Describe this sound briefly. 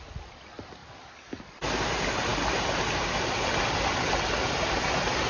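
Water pouring over a stone weir.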